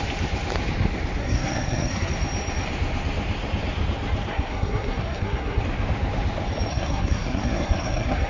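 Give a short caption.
Wind rumbling on the microphone over a steady faint hum.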